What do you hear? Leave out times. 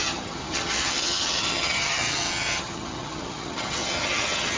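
Bench grinder fitted with buffing wheels running steadily with its motor hum, and a hiss that comes and goes in about five spells as a hammer is held against the spinning wheel.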